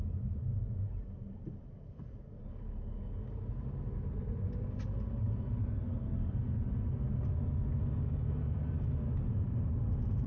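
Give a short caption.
Car driving: steady low rumble of road and engine.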